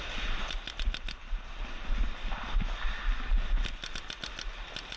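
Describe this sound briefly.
Paintball markers firing rapid strings of shots, burst after burst, in a large indoor hall.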